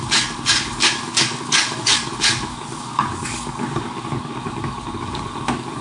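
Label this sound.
stove igniter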